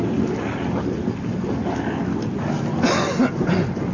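Boat engine running low and steady, with wind buffeting the microphone. A short burst of hiss comes about three seconds in.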